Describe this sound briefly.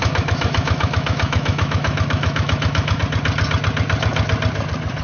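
Single-cylinder diesel engine of a two-wheel hand tractor running as it is driven, with a steady rapid chugging.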